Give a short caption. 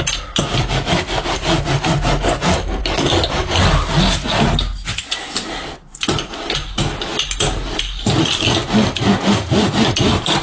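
StP hand roller rolled back and forth over foil-faced sound-deadening sheet wrapped around a plastic sewer pipe, pressing the sheet on: a continuous scraping rasp of short strokes with a few brief pauses.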